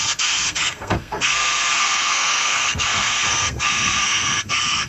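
Abrasive blast-cabinet gun hissing steadily as it blasts rust off a grill grate, cutting out briefly several times.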